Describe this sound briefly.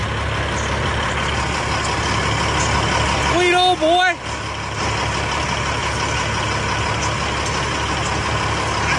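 Semi truck's diesel engine idling steadily, a low even rumble.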